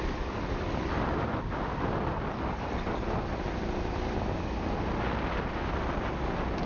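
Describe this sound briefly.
Go-kart heard from its own seat while lapping a track: heavy wind buffeting on the microphone over the kart's running noise, with a motor tone that rises and falls through the corners and a few short knocks.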